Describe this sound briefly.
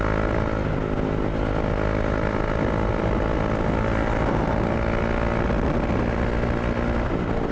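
Bajaj Dominar 400 single-cylinder engine running at highway speed through Akrapovic-style slip-on mufflers, with the catalytic converter replaced by a resonator.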